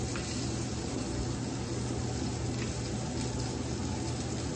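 Beef roast searing in an oiled skillet on the stove: a steady sizzle.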